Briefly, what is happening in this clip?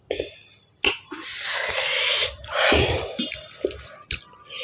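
Close-miked eating sounds.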